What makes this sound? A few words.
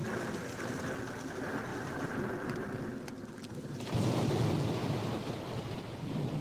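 rumble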